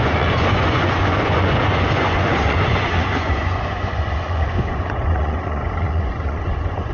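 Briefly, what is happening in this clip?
Express train's ICF passenger coaches running past at speed, their wheels rumbling over the track.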